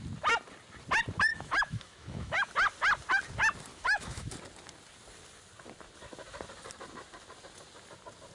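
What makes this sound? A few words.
dog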